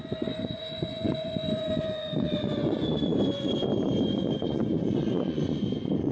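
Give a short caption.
Whine of an RC L-39 jet's 90 mm Wemotec Midi Fan electric ducted fan with an inrunner motor in flight.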